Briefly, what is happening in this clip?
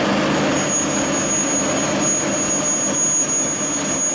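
Track ballast regulator at work levelling ballast.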